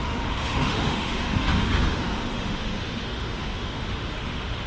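Rain with traffic on wet streets: a steady hiss over a low vehicle rumble, swelling briefly about one and a half seconds in as a vehicle passes.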